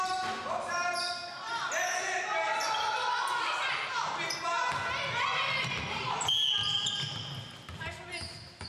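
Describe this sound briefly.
Basketball dribbling and bouncing on a wooden sports-hall floor, under shouting voices of players and spectators in the hall.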